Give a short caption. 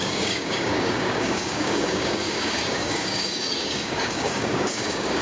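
Freight train of coal hopper cars rolling past close by: steady, loud rumble and rattle of steel wheels on the rails, with thin high-pitched wheel squeals now and then.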